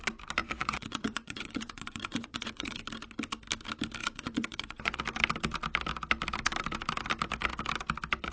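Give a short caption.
Continuous typing on several keyboards, one after another: mechanical switches (Akko Jelly Purple, G3ms Sapphire, Kailh Box Black).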